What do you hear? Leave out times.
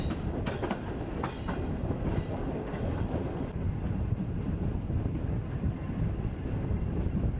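Green Line Express passenger train running: a loud, steady rumble of the moving coaches with scattered sharp clacks of the wheels over the rail joints.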